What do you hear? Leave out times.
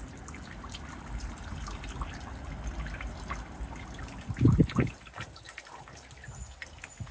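Water trickling and dripping into a pond.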